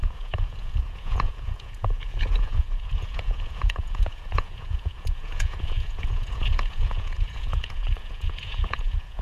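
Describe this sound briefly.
Mountain bike being ridden over rough trail: the bike rattles and clicks irregularly over bumps, with a constant low wind rumble on the microphone.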